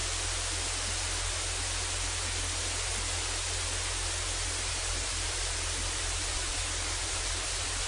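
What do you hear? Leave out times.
Loud, steady static-like hiss with a strong low hum underneath, unchanging throughout.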